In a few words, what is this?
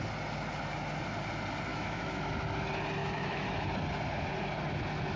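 combine harvester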